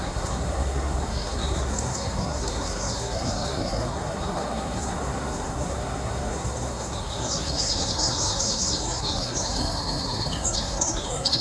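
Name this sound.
birds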